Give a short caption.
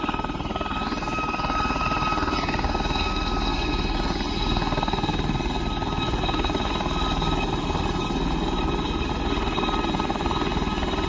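Aérospatiale SA 341F Gazelle helicopter hovering low and drawing closer: a steady high turbine whine over the rotor noise.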